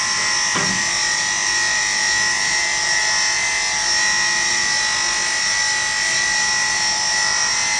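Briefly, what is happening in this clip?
Electric dog grooming clippers running steadily with a high hum as they shave a bichon frise's coat.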